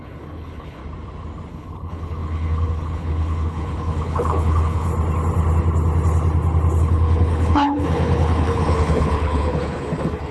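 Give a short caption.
EMD WDP4D diesel locomotive's 16-cylinder two-stroke engine rumbling louder as it approaches at speed.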